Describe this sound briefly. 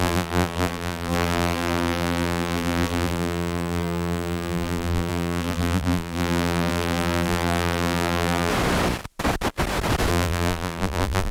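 Loud wind rush over the onboard camera microphone of a Multiplex EasyStar 2 RC plane in flight, with the steady hum of its electric motor and propeller beneath.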